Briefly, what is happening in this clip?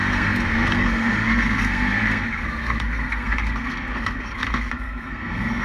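Resleeved 427ci aluminium LS V8 of an Ultra4 off-road race car running hard under load, its pitch rising and falling as the driver works the throttle, with sharp knocks now and then from the rough ground.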